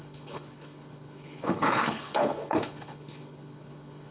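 Things handled on a kitchen counter: a short clatter about two seconds in, then two sharp knocks, over a steady low hum.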